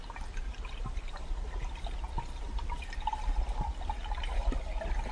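Underwater water noise: a steady low rumble of moving water with scattered small clicks and crackles.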